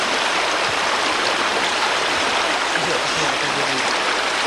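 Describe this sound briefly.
Rushing whitewater of a slalom course.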